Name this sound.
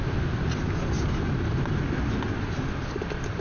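spoon stirring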